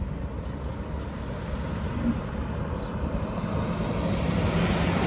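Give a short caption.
A heavy goods truck approaching along the highway.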